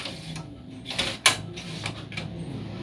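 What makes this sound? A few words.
photocopier parts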